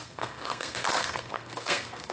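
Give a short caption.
Paper-and-tape wrapping on a geode crinkling and tearing as it is cut and pulled open by hand.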